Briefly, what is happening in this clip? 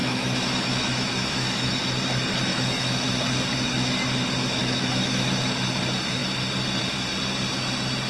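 A steady mechanical drone: a low hum with a thin higher whine above it, holding an even level without change.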